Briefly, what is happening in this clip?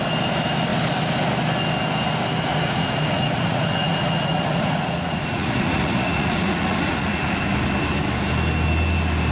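Krone Big X 700 forage harvester running under full load, chopping maize and blowing the chopped crop through its spout into a trailer alongside. It is a loud, steady rush of engine and crop-flow noise with a thin, steady high whine.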